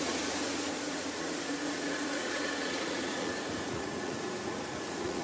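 Motorboat engine running at a steady pitch, under a constant rush of noise as the boat moves along the river.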